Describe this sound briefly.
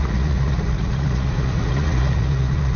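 Rotax 582 two-stroke twin engine of a float-equipped gyroplane running steadily as it taxis on water.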